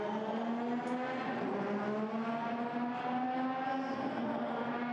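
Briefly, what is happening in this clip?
McLaren Honda MP4/4 Formula One car's turbocharged Honda V6 pulling away from a standstill.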